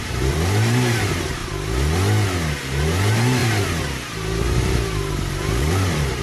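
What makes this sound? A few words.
car engine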